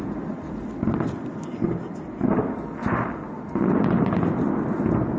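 Aerial fireworks bursting: irregular sharp bangs, a few a second, with a quick cluster of several about three and a half seconds in.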